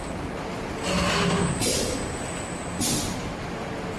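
Automatic hot-knife webbing cutting machine working through one feed-and-cut cycle: a whirring swell about a second in, a short sharp stroke just before the two-second mark and a sharp click at three seconds, over a faint steady high whine. The same cycle repeats about every three seconds.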